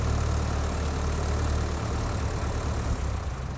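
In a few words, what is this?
truck engine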